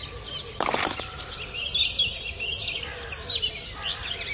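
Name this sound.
birds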